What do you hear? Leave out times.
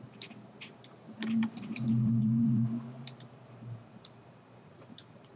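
Irregular computer mouse clicks and a few keyboard taps.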